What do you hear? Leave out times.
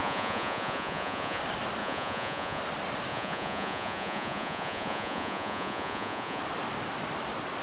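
Steady rush of a mountain creek's water running over rocks.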